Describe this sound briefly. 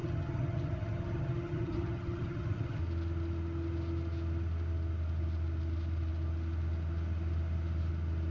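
Robin DR400 light aircraft's piston engine and propeller droning steadily in flight, heard inside the cockpit.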